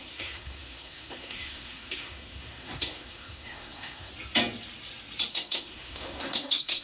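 Food sizzling in a wok on a gas stove while a metal utensil stirs and scrapes through it. From about five seconds in comes a run of quick, sharp metallic taps, about six a second, the loudest sounds here.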